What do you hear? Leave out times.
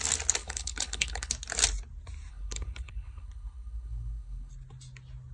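Crinkling and rustling of a sheet being handled, in two bursts.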